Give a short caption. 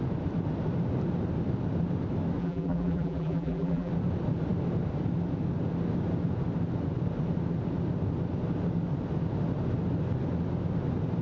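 Interior noise of an Opel Insignia OPC at near top speed, about 265–270 km/h: its 2.8-litre turbocharged V6 pulling under load together with wind and tyre roar, an even, unbroken rumble with a steady low hum.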